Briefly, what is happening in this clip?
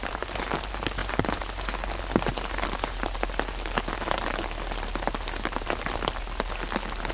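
Steady rain falling on an umbrella, with many sharp individual drops tapping close by over an even hiss of rain.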